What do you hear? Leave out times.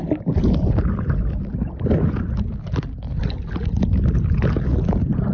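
Wind buffeting the phone's microphone as a loud, continuous low rumble, over the wash of ocean surf.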